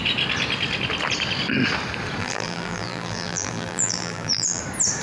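A jilguero finch singing: a fast buzzy trill at first, then, after a short gap with a few knocks, a run of high, quick downward-sweeping notes. A knock about one and a half seconds in is the loudest sound.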